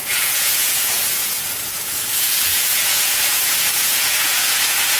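Tomato dosa batter sizzling on a hot iron dosa griddle (tawa) as a ladle spreads it in circles. The hiss swells about half a second in and again at about two and a half seconds.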